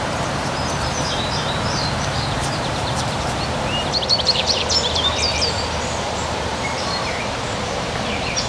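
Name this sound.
songbird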